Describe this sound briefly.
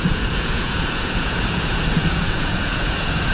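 Steady rushing of Niagara's Bridal Veil Falls and the white water cascading over the rocks beside the walkway, a continuous dense water noise.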